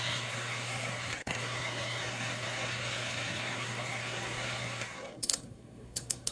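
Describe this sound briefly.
Shoptask lathe-mill combo running a light cutting pass on the steam-engine crosshead's outside diameter.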